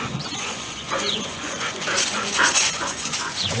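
Australian shepherd dogs making short, soft vocal sounds as they play close by, among scattered brief rustles and scuffs.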